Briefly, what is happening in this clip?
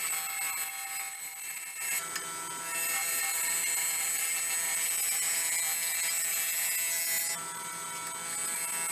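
Wood lathe running with a steady whine while a bowl gouge cuts the spinning maple burl and resin blank, a rushing hiss of shavings coming off the tool.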